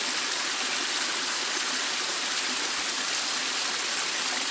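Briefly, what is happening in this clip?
Stream water rushing steadily over rocks.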